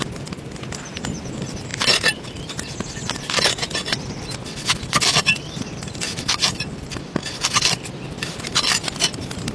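A large knife slicing through raw potatoes on a stone: about nine crisp cuts, some coming in quick pairs.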